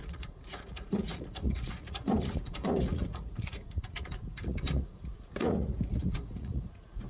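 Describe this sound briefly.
Ratchet wrench and metal hand tools clicking and knocking while bolts are worked loose in a truck's engine bay during a head gasket teardown.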